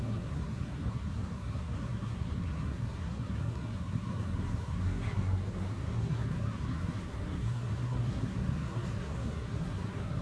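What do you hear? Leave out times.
Steady low rumble of indoor room noise in a large aquarium hall, with faint voices in the background.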